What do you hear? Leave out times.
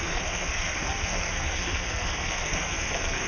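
Steady trickle of a pond fountain spout falling into the water.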